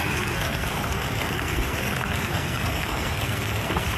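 Small fountain jets spraying up and splashing steadily into a shallow decorative pool.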